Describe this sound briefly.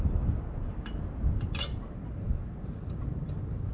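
Metal clicks and clinks from a wrench working on the exhaust header bolts of a Yamaha SR400.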